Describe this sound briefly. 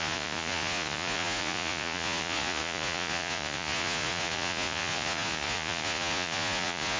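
Mall water fountain: a tall jet of water falling and splashing into its basin, making a steady, even rush of water.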